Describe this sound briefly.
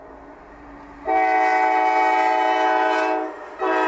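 Norfolk Southern freight locomotive's multi-note air horn sounding the grade-crossing signal: two long blasts, a short one.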